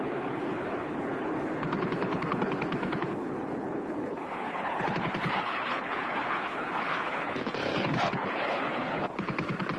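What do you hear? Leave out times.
Jet aircraft noise mixed with repeated bursts of rapid aircraft cannon fire, as in a strafing attack on an airfield.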